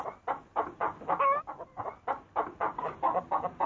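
A domestic hen clucking over and over while being held, with short calls coming about four a second.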